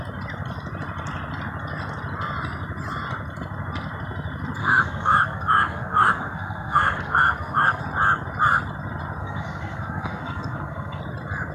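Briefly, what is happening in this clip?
Crow cawing: about nine short caws in quick succession.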